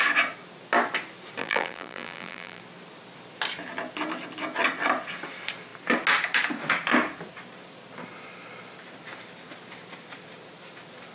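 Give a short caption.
A cat batting at a red feathered toy through slats.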